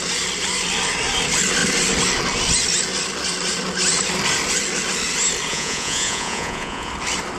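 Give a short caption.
Yokomo YD-2S RC drift car running on rough pavement.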